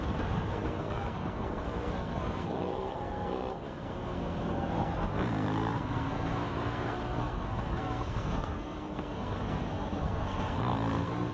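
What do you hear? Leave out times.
Quad bike (ATV) engine running at road speed, its pitch rising and falling as it revs up and shifts, with wind noise buffeting the helmet-mounted camera.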